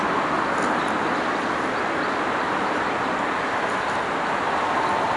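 Steady rush of river water flowing over stones, an even noise with no breaks.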